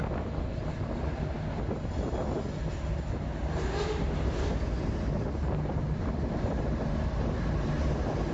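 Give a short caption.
CN freight train's diesel-electric locomotives passing close by, engines running with a steady low drone over the noise of rolling wheels on rail. Wind buffets the microphone.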